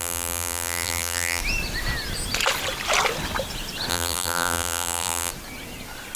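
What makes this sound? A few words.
birds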